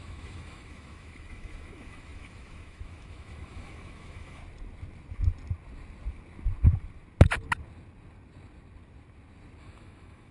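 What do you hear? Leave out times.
Wind and water rushing steadily over a kiteboard-mounted action camera as the board skims through shallow water.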